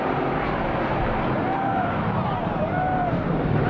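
A field of Strictly Stock race car engines running together at a short oval, loud and steady, with several engine notes rising and falling in pitch as the cars rev and go by.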